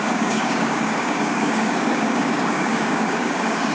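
Steady hiss with a constant low hum coming from an Asus G531 laptop's internal speakers. This is the abnormal audio output of the speakers.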